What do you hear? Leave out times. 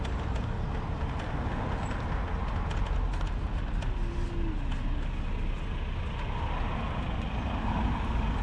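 Riding a NIU KQi3 Pro electric scooter through city traffic: a steady low rumble and road noise, with cars and traffic around and a faint whine that dips and rises in pitch a few times.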